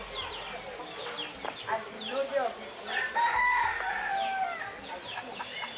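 A rooster crowing once near the middle, a drawn-out call of about a second and a half, over small birds chirping in short falling notes.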